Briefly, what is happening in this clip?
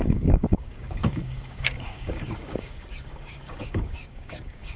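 Wind and water lapping around a small boat at sea, over a steady low hum from the boat.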